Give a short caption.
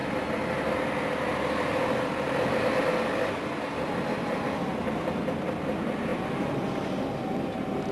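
A 1999 Scania CN113CLL city bus under way, heard from inside the passenger cabin: the 11-litre diesel engine running steadily with vibration and body rattle, its note shifting in pitch several times as the bus changes speed.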